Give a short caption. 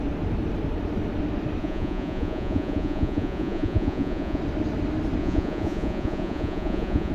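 Interior noise of an MP14 rubber-tyred Paris metro train running through a tunnel: a steady rumble with a faint, even hum.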